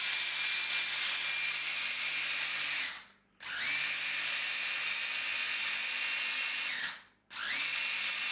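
Tefal hand blender on its chopper bowl attachment grinding chickpeas into hummus paste, pulsed in runs of about three seconds. The motor whines up at each start and winds down at each of three short pauses.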